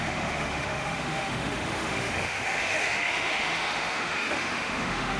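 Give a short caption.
Steady mechanical rumble and hiss of a heavy-industry machine shop floor.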